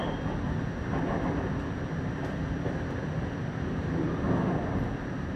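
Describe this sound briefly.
Pullman-Standard R46 subway car running along the track, heard from inside: a steady rumble of wheels on rails and the running gear.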